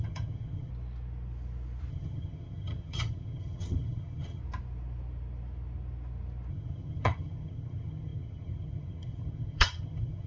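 Light clicks and taps from hands handling a plastic fiber-optic splice tray and fibers, the sharpest about seven and nine and a half seconds in, over a steady low mechanical hum.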